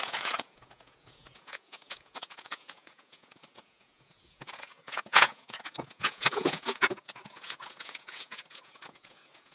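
Flat stones clattering as they are tipped out of a cloth sack onto the ground, followed by scattered clicks, knocks and scrapes as the stones are handled and set in mortar.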